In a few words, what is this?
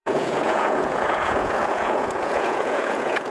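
skateboard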